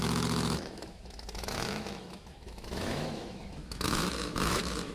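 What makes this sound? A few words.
car engine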